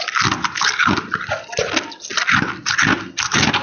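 Freezer frost being chewed close to the microphone: a steady run of crisp ice crunches, about two to three a second.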